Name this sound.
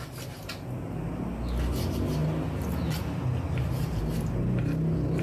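knife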